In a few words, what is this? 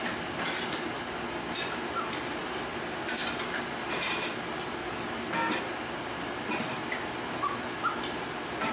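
puppy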